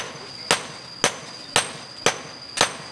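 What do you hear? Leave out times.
Blacksmiths hand-forging a red-hot blade on a small anvil, with sledgehammers striking metal on metal.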